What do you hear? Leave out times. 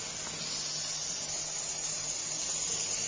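Sliced ivy gourd sizzling in a frying pan over a low flame as its water cooks off.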